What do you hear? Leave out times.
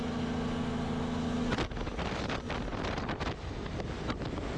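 Diesel truck engine running steadily on the road, a smooth hum heard from inside the cab.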